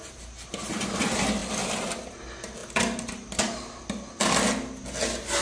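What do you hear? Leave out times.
Plastic notched spatula scraping and dragging freshly poured epoxy resin across a tiled shower floor, in short, uneven strokes.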